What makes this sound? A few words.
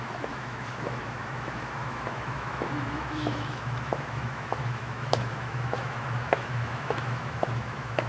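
footsteps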